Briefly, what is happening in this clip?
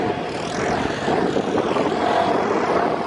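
Engine of an open side-by-side off-road buggy running as it drives along a rough dirt track, with a faint steady whine that comes and goes.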